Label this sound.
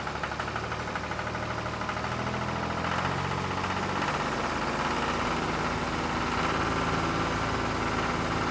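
tractor engine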